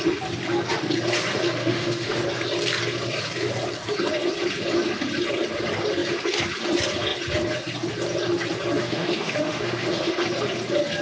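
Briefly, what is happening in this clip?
Water running steadily, with a few faint clicks.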